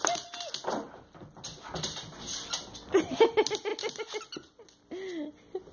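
A puppy playing with a toy on a hardwood floor: its claws click and skitter on the boards, with a few short squeaks bending up and down.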